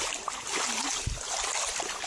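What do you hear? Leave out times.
Water trickling over stones in a shallow stream, with a few brief low thumps.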